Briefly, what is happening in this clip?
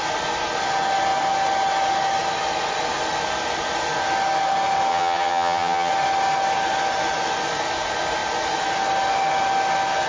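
Handheld hair dryer switched on with a click, its motor whine rising quickly to a steady pitch over an even rush of air. It runs for nearly half a minute, swelling and easing slightly as it is moved over the piece.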